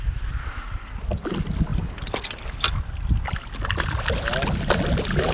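A hooked trout thrashing and splashing at the water's surface beside a pontoon boat, the splashing getting busier in the second half, over a steady low wind rumble on the microphone.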